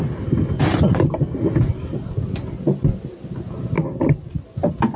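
Scattered knocks, clicks and rustles of a freshly caught giant freshwater prawn being swung into a small boat and handled off the hook, with a brief rush of noise about a second in.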